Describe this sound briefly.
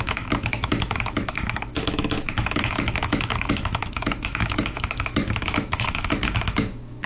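Fast touch-typing on an Epomaker TH66 60% mechanical keyboard with lubed Gateron Pro Brown tactile switches: a dense, continuous stream of keystrokes with a few brief pauses.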